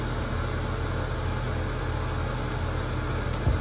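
Steady low hum under an even hiss, with a short soft knock a little before the end.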